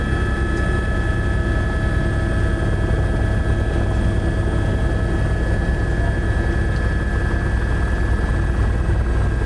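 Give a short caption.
Steady running noise of a vehicle: a low rumble with a few steady, unchanging high tones over it.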